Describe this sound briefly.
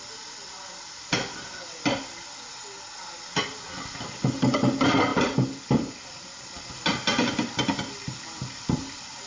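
Kitchen faucet running steadily into a sink while dishes are washed by hand: a plastic cup and plates clatter and knock against the sink and each other, in irregular bursts of several sharp clinks.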